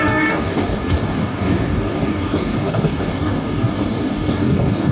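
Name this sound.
train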